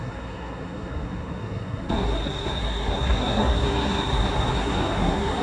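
BTS Skytrain train pulling into an elevated station: a heavy low rumble that comes in sharply about one and a half seconds in, with a steady high whine over it.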